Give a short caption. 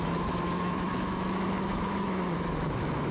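Vortex Mini ROK 60cc two-stroke kart engine running at racing speed on board, its pitch rising and falling with the throttle.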